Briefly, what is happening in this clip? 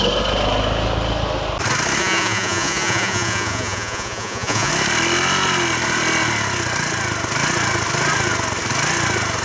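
A small vehicle engine running nearby, its pitch rising and falling over and over as it revs unevenly.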